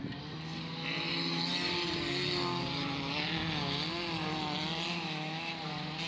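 Several autocross cars' engines racing on a dirt track, their pitches repeatedly rising and falling as the drivers work the throttle and change gear.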